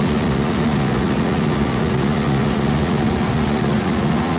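Unique 2722 CNC machining center running with its spindles spun up, a steady mechanical hum with a constant high whine, the machine running without cutting yet.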